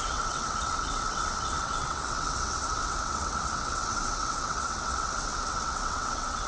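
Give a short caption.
Evening chorus of crickets chirring steadily.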